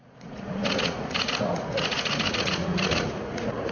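Camera shutters clicking in short rapid bursts, several times, over the chatter of several people.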